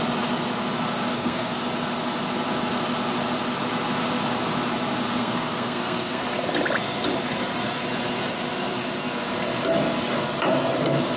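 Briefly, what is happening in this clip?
Ultrasonic gun-cleaning tank running with its lube side filled with Sonic Lube, a steady hiss over a low hum that starts abruptly: the cavitation stage that dissolves cosmoline off the submerged gun parts.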